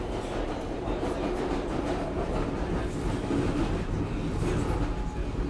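Inside an R142A subway car running between stations: a steady rumble of wheels on rail with some clatter. The car's air conditioning and ventilation are off, so no fan hum is heard.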